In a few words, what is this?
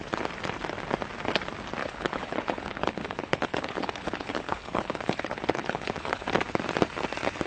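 frying food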